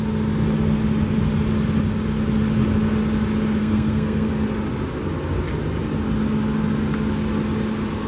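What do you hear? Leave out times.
Steady vehicle noise.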